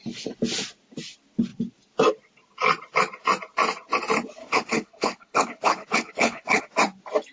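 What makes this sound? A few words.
scissors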